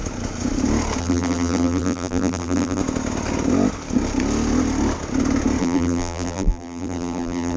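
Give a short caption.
2016 KTM 300 two-stroke single-cylinder enduro motorcycle engine revving up and down over and over as it is ridden over a rocky, overgrown trail.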